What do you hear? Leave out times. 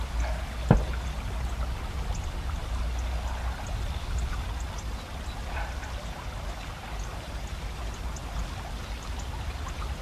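River rapids running steadily, with faint chirps of autumn insects on top.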